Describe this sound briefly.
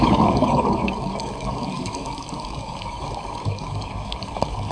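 Underwater recording of water noise.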